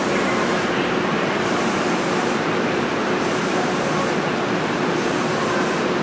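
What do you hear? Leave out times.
Osaka Municipal Subway 66 series train.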